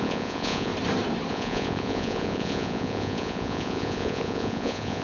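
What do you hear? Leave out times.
Hankai Tramway streetcar running along the rails, heard from inside the car.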